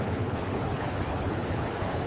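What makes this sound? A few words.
noise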